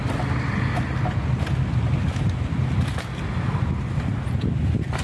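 Wind buffeting the microphone: a steady low rumble, with a few light clicks and taps over it.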